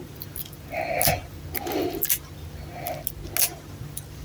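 Stainless steel watch bracelet being handled, its links giving a few faint, sharp metallic clicks, about four in all, with soft handling noise between.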